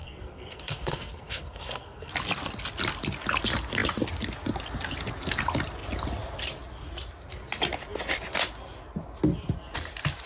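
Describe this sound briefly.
Plastic bottles of Ajax liquid cleaner handled with rubber gloves, and the green cleaner poured and squirted onto wet sponges in a stainless steel bowl: liquid glugging and dripping among frequent clicks and crackles of bottle handling.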